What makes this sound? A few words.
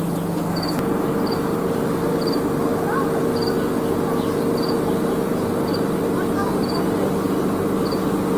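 cricket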